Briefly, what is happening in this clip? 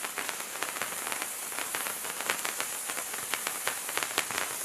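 A Bright Star 'Wizards Wands' hand-held fountain firework burning steadily: a continuous spark-jet hiss, peppered with many small, quick crackles from the sparks.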